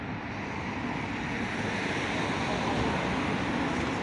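Street ambience: a steady hiss of road traffic that grows louder about two seconds in.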